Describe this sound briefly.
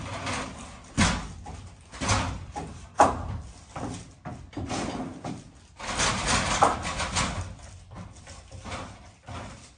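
Irregular knocks and thuds with rustling in between, from handling fiberglass insulation batts and working on an aluminium stepladder.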